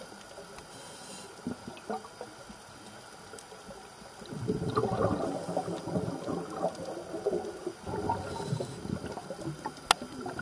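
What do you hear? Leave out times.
Scuba regulator underwater.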